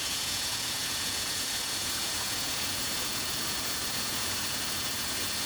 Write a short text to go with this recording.
Cicadas cry, In the stream, Near Parking, Zoom H2n MS+XY